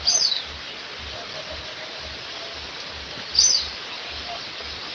Captação Realizada Fazenda experimental de agroecologia da UFRB, momento pandêmico da COVID-19 sem atividades presenciais.
30 October, 11:11